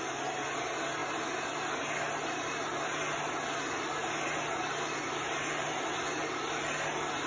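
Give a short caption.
Handheld hot-air dryer running steadily with a whirring fan and motor hum as it dries wet chalk paste on a transfer.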